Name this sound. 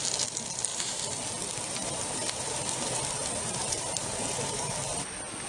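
campfire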